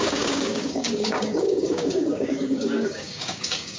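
Domestic pigeon cooing: a low, wavering coo through the first few seconds that fades toward the end.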